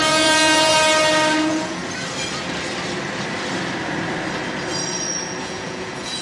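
A train horn blaring with a steady chord for about two seconds, then cutting off into the rumble of the train passing close by, with brief high wheel squeals from the rails.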